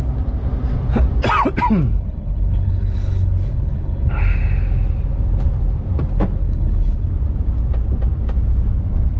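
Inside an articulated lorry's cab, the diesel engine rumbles low and steady as the truck creeps through slow traffic. About one and a half seconds in there is a brief vocal sound from the driver, like a cough or throat clearing, and around four and a half seconds in a short hiss.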